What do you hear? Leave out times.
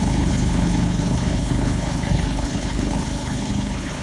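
John Deere 2500B triplex reel greens mower running steadily while mowing, its engine growing gradually fainter as it drives away.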